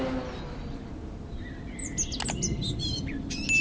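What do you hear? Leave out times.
Hidromek 390 tracked excavator working in a quarry.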